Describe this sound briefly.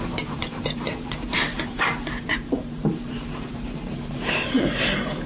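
Handling noise from a handheld camera.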